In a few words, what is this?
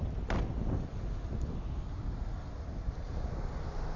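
truck door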